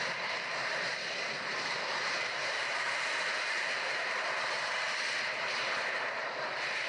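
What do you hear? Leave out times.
Harrier jump jet hovering, its Pegasus vectored-thrust turbofan running with a loud, steady rushing noise and a thin high whine on top.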